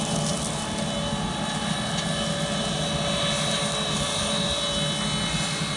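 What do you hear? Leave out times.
CLAAS Xerion 4x4 tractor pulling an air drill and air cart through a field, its engine running with a steady drone and a thin high whine over it, loudest as it passes close and fading as it moves away.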